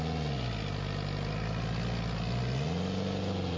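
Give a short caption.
Sonalika DI-750 III tractor's diesel engine working hard, pulling a harrow through sand.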